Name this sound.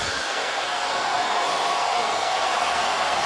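hair dryer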